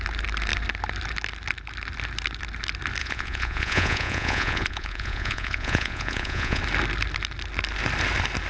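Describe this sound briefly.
Wind and rain spray crackling and rushing over a kart's onboard camera on a wet track, with the kart's engine faintly heard underneath as tones that rise and fall.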